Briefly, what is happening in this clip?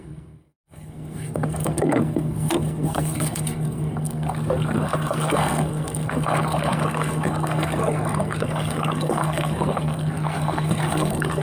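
Small boat's motor running steadily, a constant low drone, with water rushing and slapping along the hull and occasional knocks.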